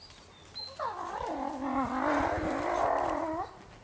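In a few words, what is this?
wolf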